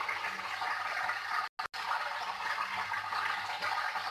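Raw banana slices deep-frying in hot oil, sizzling steadily after salted water has been added to the oil. The sound cuts out twice briefly just before the two-second mark.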